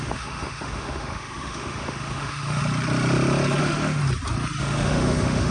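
Motorcycle engine running under way on a dirt track, getting louder from about halfway through as the rider opens the throttle.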